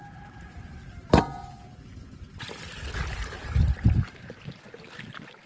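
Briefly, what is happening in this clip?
Water from a hose pouring into a stainless steel bowl and splashing and sloshing as a whole fish is washed in it by hand, with a few low thuds from the hand moving in the water. Before the pouring starts, a single sharp knock with brief ringing.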